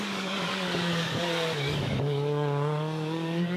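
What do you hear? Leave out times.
Hillclimb race cars, among them a turbocharged Lancia Delta Integrale rally car, accelerating hard through tight bends. The engine note climbs and drops again and again with gear changes and lifts for the corners.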